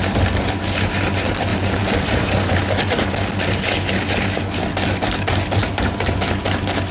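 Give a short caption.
Wire whisk beating egg yolks and sugar in a stainless steel bowl: a fast, continuous rattle of the wires clicking against the metal bowl, over a steady low hum.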